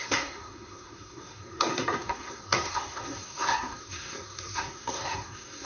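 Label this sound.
frying pan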